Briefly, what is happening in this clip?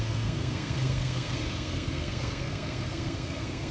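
City street traffic: cars and other motor vehicles running past in a steady rumble.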